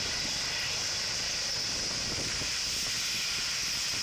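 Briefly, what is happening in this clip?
Doctor helicopter on the helipad just after touchdown, rotor still turning.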